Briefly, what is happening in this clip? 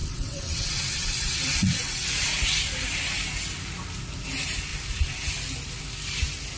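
Thin onion rava dosa batter sizzling on a hot griddle as it is poured from a ladle and spread. The hiss swells and fades in waves, with a few light taps of the ladle.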